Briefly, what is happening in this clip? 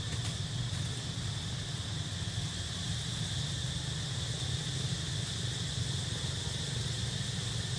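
Steady insect chorus of crickets or cicadas, one constant high buzzing pitch, over a low steady rumble, with a few faint rustles.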